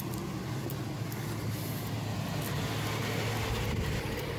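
A motor vehicle engine running steadily with a low hum, with a brief louder thump about three and a half seconds in.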